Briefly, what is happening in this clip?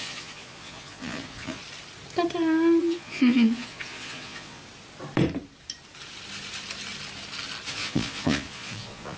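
Rustling of rose stems and leaves as a bunch of roses is set into a glass vase, with a few sharp knocks and clinks against the vase and counter.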